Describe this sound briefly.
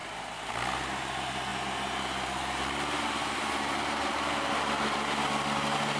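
Ford 4000 farm tractor engine running as the tractor drives.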